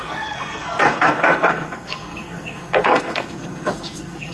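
Knuckles knocking on a screen door: four quick raps, then a second, shorter round about two seconds later.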